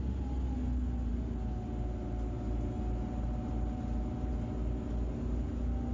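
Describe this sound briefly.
Irisbus Citelis 18 articulated city bus under way, heard from on board: a steady low drone from its IVECO Cursor 8 diesel engine and driveline, with faint whining tones that shift slowly in pitch.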